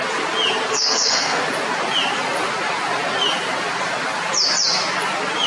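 Rusty-tailed flycatcher calling: two pairs of sharp, high, downslurred notes, about a second in and again near the end, while a softer, lower short note repeats every second or so over steady background hiss.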